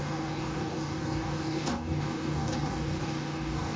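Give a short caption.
Steady hum of running electric motors and pumps.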